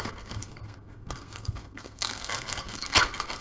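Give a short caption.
Foil wrappers of Panini Elite Extra Edition baseball card packs being torn open and crinkled by hand, in crackly clusters with quieter pauses, and the cards inside handled and shuffled.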